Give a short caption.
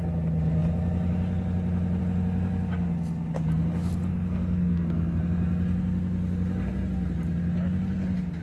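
Lifted Jeep's engine working under load as it crawls up a rock ledge.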